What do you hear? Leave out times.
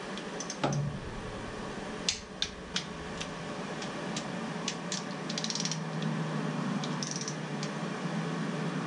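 Torque wrench clicking as the intake manifold bolts on a Ford 289 V8 reach 19 foot-pounds.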